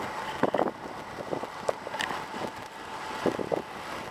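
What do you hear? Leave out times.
Wind noise on the microphone while cycling.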